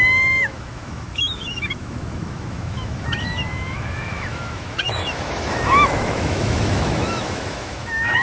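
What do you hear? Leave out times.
Gulls calling over steady surf.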